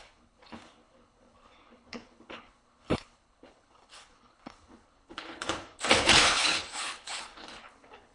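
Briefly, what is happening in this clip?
Clicks and clatter of plastic body panels, clips and fasteners being worked loose on a side-by-side. Two longer spells of mechanical rattling stand out.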